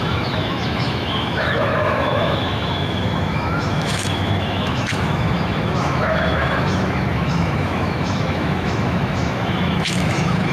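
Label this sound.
fowl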